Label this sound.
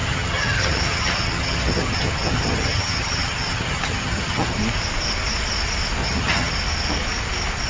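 insect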